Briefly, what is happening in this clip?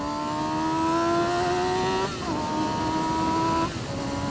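Sport motorcycle engine accelerating hard for an overtake.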